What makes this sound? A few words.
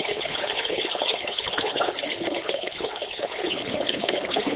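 water splashing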